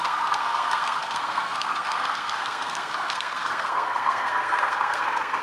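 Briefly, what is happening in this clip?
Model locomotive sound decoder playing a Class 31 diesel through a small speaker.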